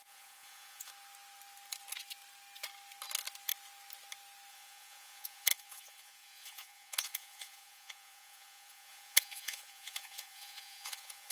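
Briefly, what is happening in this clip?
Scattered sharp clicks, taps and light rattles from handling a clothes iron and a paper-wrapped copper-clad board on an opened laminator.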